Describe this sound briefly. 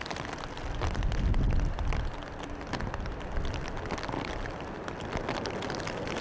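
Rain falling steadily in strong wind, a patter of fine drop clicks.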